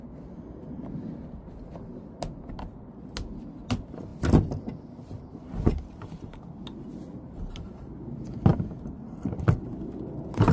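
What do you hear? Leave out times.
Thin flat screwdriver prying and scraping at the plastic housing of an EVAP charcoal canister, with irregular sharp clicks and knocks of hard plastic as the vent valve's tabs are worked loose.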